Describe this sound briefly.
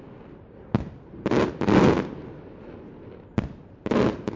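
Aerial fireworks shells bursting.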